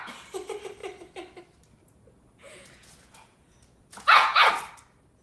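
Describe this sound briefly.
Chihuahua barking.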